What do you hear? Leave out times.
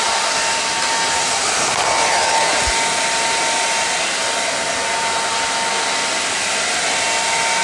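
Handheld hair dryer blowing steadily while hair is dried, with a constant whine under the rush of air.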